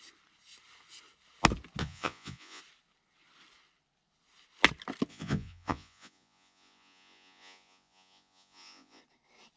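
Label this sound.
axe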